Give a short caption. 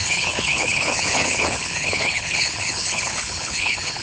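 Axial SCX24 micro RC crawler's small electric motor and gearbox whining high-pitched as it drives over gravel.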